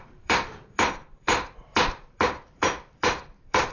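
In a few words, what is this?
hammer on anvil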